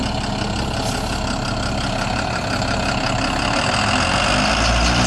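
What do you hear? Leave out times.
1991 Blue Bird TC2000 school bus's six-cylinder diesel engine idling.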